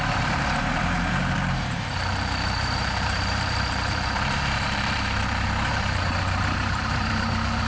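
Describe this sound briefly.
Off-road vehicle engine running steadily at low revs while rock crawling.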